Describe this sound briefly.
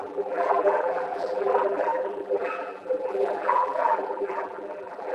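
Shelter kennel din: dogs barking and yipping over one another without a break, echoing in the kennel room.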